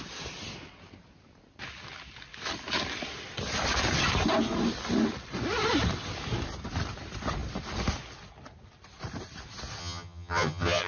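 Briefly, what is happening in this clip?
Tent fabric rustling and crinkling in irregular bursts as the tent door is handled and a zipper is pulled.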